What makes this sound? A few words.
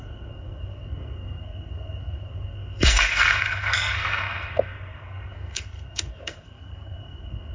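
rifle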